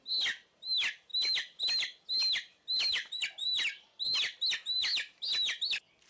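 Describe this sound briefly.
A chicken squawking in distress as it is held down for a ritual sacrifice.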